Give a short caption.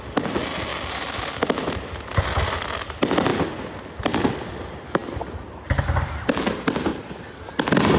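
Aerial fireworks shells bursting overhead: about a dozen sharp bangs at uneven intervals, each trailing off in an echo.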